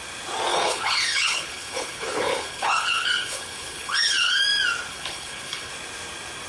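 A cat meowing: a string of pitched meows over about five seconds, each rising then falling in pitch, the last one the loudest and longest.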